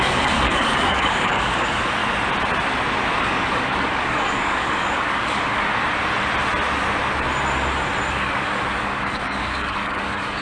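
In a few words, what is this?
traffic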